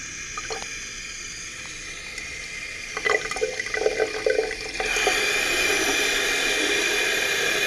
Sound effects > Objects / House appliances
20250516 1603 tap phone microphone
recording, field, atmophere